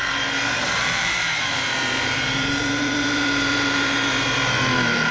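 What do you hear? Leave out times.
Corded circular saw cutting through a pressure-treated pine deck board, steady and loud.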